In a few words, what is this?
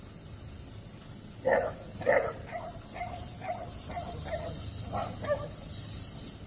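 dog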